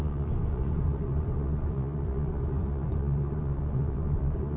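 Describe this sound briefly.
Road and engine noise inside a moving car.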